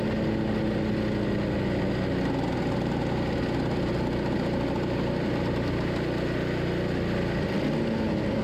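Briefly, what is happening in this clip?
Tecumseh Snow King 5 hp single-cylinder engine of a Craftsman 522 two-stage snowblower running steadily. The auger drive is engaged and released a few times.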